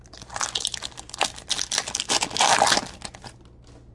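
A foil trading-card pack crinkling and tearing as it is ripped open by hand, in a run of crackles that grows loudest shortly before it stops.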